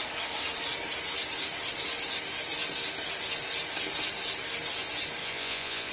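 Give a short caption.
Cormorant CR600 Electric coffee roaster running, a steady rattling rush of beans churning and the roaster's fan.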